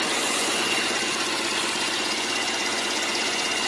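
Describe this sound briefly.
1995 Mack E7-300 turbocharged inline-six diesel engine with a mechanical fuel pump, running steadily on a test stand out of the truck. A thin, steady high-pitched whine sits over the engine clatter, with no change in speed.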